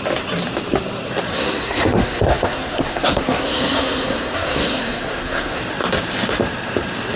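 Kittens play-fighting on a woven floor rug: scattered soft patter and scuffs of paws and bodies, with a couple of sharper light knocks about two seconds in.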